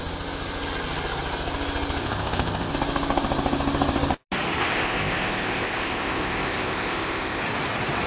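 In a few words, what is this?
helicopter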